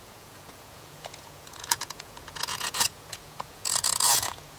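Short bursts of scraping and rustling from camp cooking gear being handled, with a few sharp clicks; the loudest burst comes about four seconds in.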